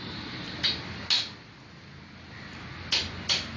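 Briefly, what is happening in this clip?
Steel gearbox gears and shaft of a Yamaha Gladiator motorcycle engine clinking against each other as they are fitted by hand into the open crankcase, in three pairs of sharp clinks, over a steady background hum.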